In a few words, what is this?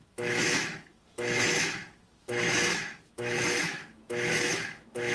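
food processor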